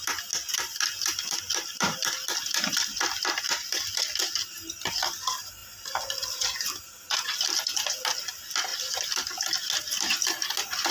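A spoon stirring yogurt and sugar in a ceramic bowl, clicking and scraping against the bowl about four times a second. The stirring eases off for a couple of seconds midway, then picks up again.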